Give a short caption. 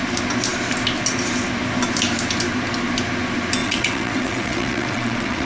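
Dried red chilli and nigella seeds frying in hot mustard oil in an iron kadai: a sizzle with many scattered sharp crackles and ticks, plus a metal spatula stirring and tapping the pan. A steady low hum runs underneath.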